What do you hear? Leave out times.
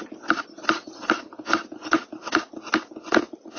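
Kitchen knife slicing a red onion on a plastic cutting board.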